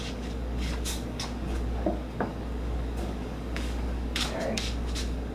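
Light kitchen handling noises: a scattering of short clicks and taps, two of them with a brief metallic ring, as a small vanilla bottle is capped and put away and a wire whisk is picked up beside a stainless steel mixing bowl.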